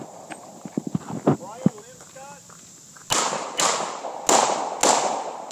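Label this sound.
pistol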